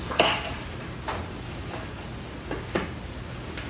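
A few faint plastic clicks and taps from a large plastic glue jug being handled and its cap screwed back on, the clearest click about half a second in.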